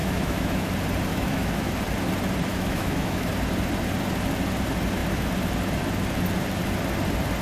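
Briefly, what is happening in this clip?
A steady machine hum with a low drone, unchanging throughout.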